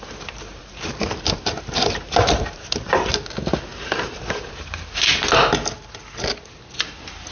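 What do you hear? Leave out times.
Metal clicks, taps and scrapes of a small scooter carburetor being taken apart by hand: the throttle slide and its spring pulled from the carburetor body and the carburetor worked loose.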